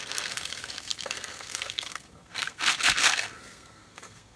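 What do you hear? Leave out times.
A bag of old-fashioned oats crinkling and rustling as the oats are measured out.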